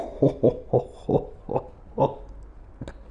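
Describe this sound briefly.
A man laughing with delight: a falling exclamation.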